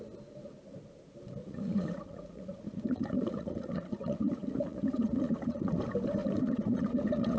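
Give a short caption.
Scuba diver breathing through a regulator underwater. Each breath is a short hissing inhale through the demand valve.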